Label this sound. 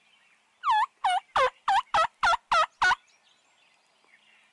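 turkey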